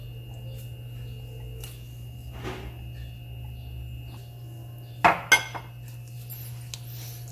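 Silicone spatula scraping sourdough starter out of a glass jar into a plastic mixing bowl, with two sharp clinks of the glass jar a little past halfway, a few fainter knocks, and then stirring of the wet dough.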